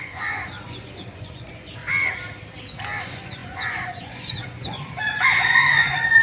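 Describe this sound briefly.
Chickens clucking.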